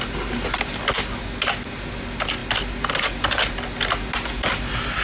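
Typing on a computer keyboard as a password is entered: a dozen or so separate key clicks at an uneven pace, with a louder click near the end.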